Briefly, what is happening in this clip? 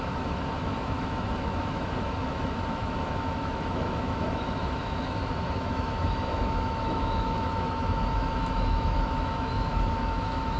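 New York City Subway train heard from inside the lead car at the front window: a steady hum with one constant whine. It pulls away into the tunnel.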